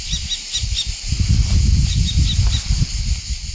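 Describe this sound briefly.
Outdoor field ambience.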